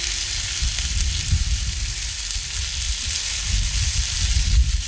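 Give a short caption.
Ground beef balls and bacon sizzling steadily on a hot Blackstone flat-top griddle. Wind buffets the microphone in irregular gusts, and these gusts are the loudest part.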